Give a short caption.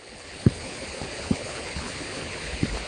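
Steady rush of a mountain stream.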